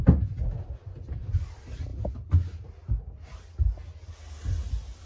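Footsteps walking down into the living area of a fifth-wheel trailer: a run of dull, low thumps on the floor and steps, irregular, about one or two a second.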